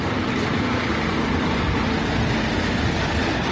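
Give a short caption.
Street traffic, with the engine of a large road vehicle such as a bus or truck running.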